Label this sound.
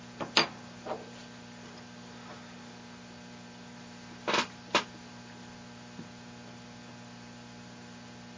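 soldering work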